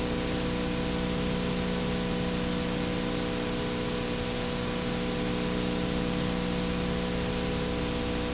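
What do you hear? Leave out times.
Steady hiss with a low electrical hum, the noise of a blank, unrecorded stretch of videotape.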